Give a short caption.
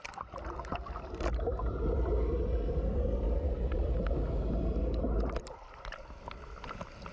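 Pool water splashing and bubbling at the surface.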